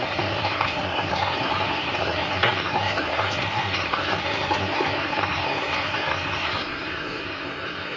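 Chicken and potato curry bubbling in an open frying pan on a gas burner: a dense steady crackle of small bubbles popping. Near the end it cuts off abruptly and a quieter steady background remains.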